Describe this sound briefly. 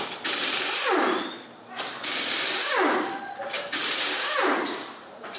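Pneumatic impact wrench on the wheel's lug nuts, run in five short bursts, one per nut: each a loud air hiss that winds down in pitch as the trigger is released. This is the wheel coming off so the hub can be bolted to the hub dyno.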